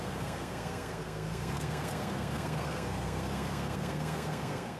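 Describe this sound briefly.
Jeep Wrangler TJ's engine pulling at low speed as it crawls over rocks.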